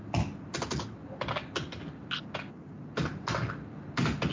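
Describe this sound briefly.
Typing on a computer keyboard: irregular, separate keystroke clicks, a few pauses between short runs.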